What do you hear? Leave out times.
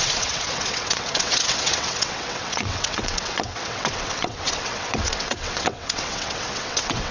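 A hatchet chopping wood.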